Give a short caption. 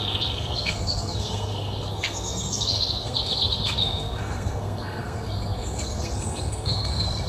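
Great spotted woodpecker nestlings calling from their nest hole: a long run of short, high, repeated calls over a steady low background rumble.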